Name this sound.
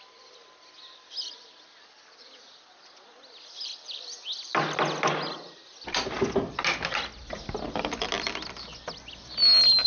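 door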